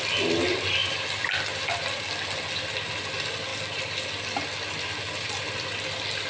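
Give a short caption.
Chilli-masala paste frying and sizzling in sesame oil in a clay pot, while a wooden spatula scrapes the paste in from a bowl and stirs it, with a few sharp knocks.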